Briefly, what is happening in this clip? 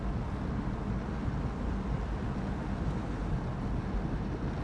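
Inside the cabin of a 1959 Edsel Corsair convertible cruising along with its top up: steady engine drone mixed with road and wind noise.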